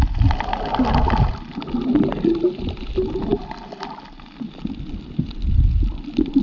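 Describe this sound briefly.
Muffled underwater sound heard through a GoPro's waterproof housing: irregular low rumbles and gurgling as water moves around the submerged camera.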